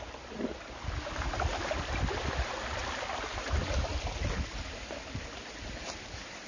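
Shallow mountain stream running and trickling over rocks, a steady rush of water. Between about a half and five and a half seconds in, a low uneven rumble of buffeting on the microphone rises over it, then eases off.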